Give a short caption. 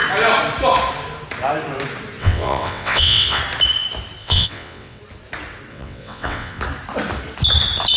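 Table tennis rallies: the plastic ball clicking sharply off bats and table in quick runs, each hit with a short ping, with pauses between points.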